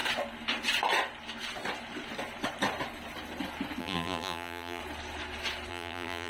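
Metal kitchenware clanking and clinking: one sharp, loud clank a little under a second in, then scattered lighter clinks.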